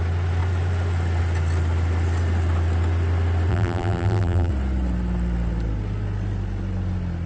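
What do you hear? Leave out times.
Komatsu D37P crawler bulldozer's diesel engine running under work load with a steady low drone.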